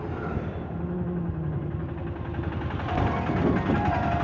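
Road traffic: small motorcycle and three-wheeler engines running on the road, growing louder from about three seconds in as a vehicle comes closer.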